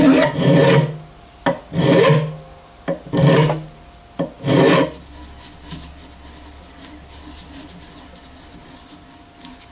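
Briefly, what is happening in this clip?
A steel hand file rasping across the threaded stud on top of a metal axe head. There are three quick strokes first.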